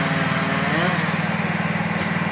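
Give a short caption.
A truck engine running steadily.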